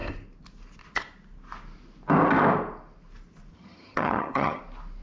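Hand tools and bike parts being handled and set down on a work table: a few light clicks, then a loud knock with a short clatter a little past two seconds in, and two more knocks about four seconds in.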